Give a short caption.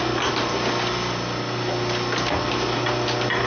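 Motor-driven platen letterpress running with a steady hum.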